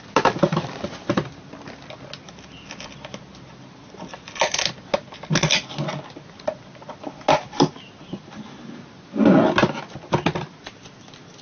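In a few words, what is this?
plastic wrap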